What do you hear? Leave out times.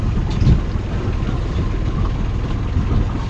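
Small motorboat's engine running steadily underway, a low hum over a steady hiss of wind and water.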